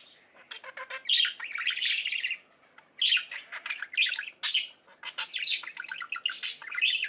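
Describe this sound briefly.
Budgerigars chirping and chattering: a continuous run of short high chirps mixed with sharper squawks, with only brief pauses.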